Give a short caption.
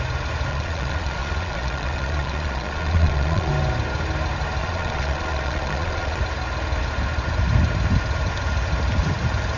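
A vehicle engine idling steadily, a low rumble with a constant hum.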